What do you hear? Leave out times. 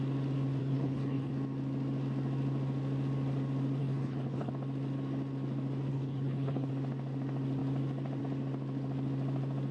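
Helicopter in flight heard from inside the cabin.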